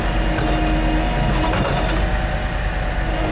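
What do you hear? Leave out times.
Scania timber truck's engine running with its hydraulic loader crane working, a steady whining hum that dips and rises in pitch now and then as the crane moves. Pine logs knock a few times as they are lifted.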